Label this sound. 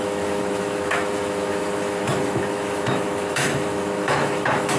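cooking pot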